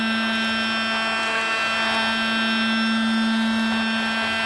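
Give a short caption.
Casdon toy Dyson V8 cordless vacuum's small battery-powered motor running with a steady high whine while it sucks up spilled foam pretend-dirt balls.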